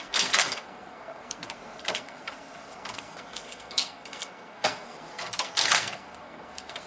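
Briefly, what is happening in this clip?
Singer/Superba knitting machine carriage pushed by hand along the needle bed, a steady rasping of the carriage over the needles.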